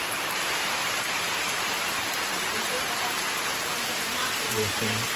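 Heavy rain falling steadily on bamboo walkways and thatched roofs, an even hiss.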